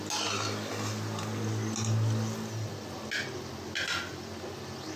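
A metal ladle clinks four or five times against the side of a kadhai while pakoras are turned and lifted out of hot frying oil.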